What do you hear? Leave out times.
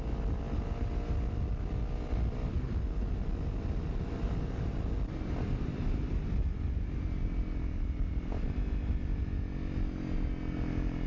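Honda CRF250L's single-cylinder four-stroke engine pulling away and accelerating, its pitch climbing in each gear and dropping back at each upshift, several times over. Wind rushes over the microphone, growing stronger as speed builds.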